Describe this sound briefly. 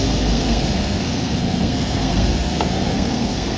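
Steady low hum with a light hiss: background room noise.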